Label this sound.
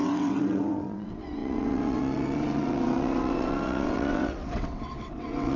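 car engine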